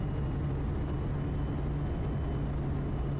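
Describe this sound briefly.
Quest Kodiak's single PT6A turboprop engine and propeller running at a steady approach power on short final, a constant drone with a strong low hum and a faint high whine above it.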